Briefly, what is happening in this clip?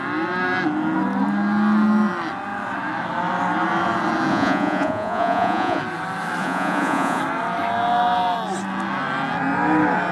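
A herd of Hereford calves at weaning bawling together, many overlapping calls without a break.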